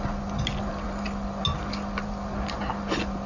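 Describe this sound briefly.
Close-up eating sounds of a person chewing boiled egg and spicy instant noodles: many short mouth clicks one after another.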